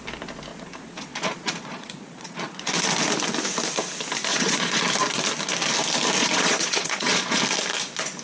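Plastic zip-top bag being pressed shut and handled: the zipper clicks and the plastic crinkles. Faint at first, then louder and busier from about two and a half seconds in.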